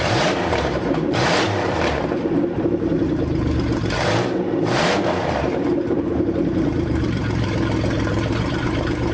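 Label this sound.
car engine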